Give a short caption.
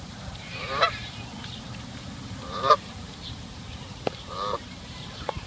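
Canada geese honking.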